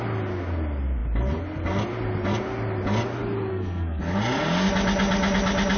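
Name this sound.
car engine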